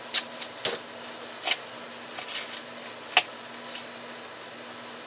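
Small clicks and taps of hands handling blue painter's tape and pressing it down over a keychain light on a cardboard work surface, the sharpest tap about three and a half seconds in, over a steady low hum.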